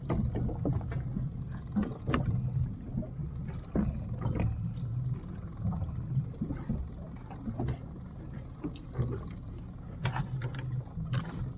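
Small fishing boat's motor running with a steady low hum, with scattered clicks and knocks as a hand line is hauled in over the gunwale.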